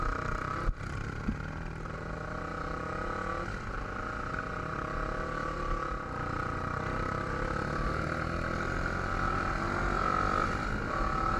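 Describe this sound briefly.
Dirt bike engine running under way on a grass trail, its pitch rising and falling with the throttle, heard from on the bike itself.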